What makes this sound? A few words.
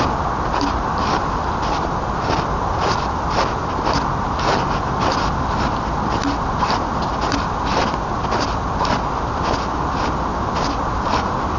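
footsteps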